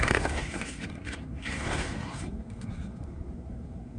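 Pages of a paper rules booklet being turned by hand: a faint rustle and swish of paper lasting about two and a half seconds.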